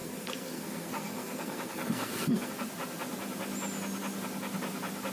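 Pit bull panting steadily with its mouth open, the panting of a dog frightened by a thunderstorm. A brief, sharp, louder sound cuts in about two seconds in.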